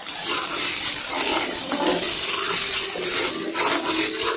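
Thin sauce simmering in a non-stick pan with a faint steady hiss; from about halfway a metal slotted spoon stirs it, scraping the pan in quick repeated strokes. A steady low hum comes in at about the same time.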